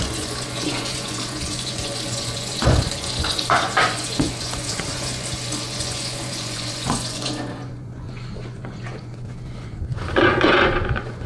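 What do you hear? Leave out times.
Kitchen faucet running into a stainless steel sink.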